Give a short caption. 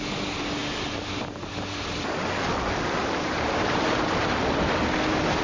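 Whitewater rapid rushing, with wind buffeting the microphone.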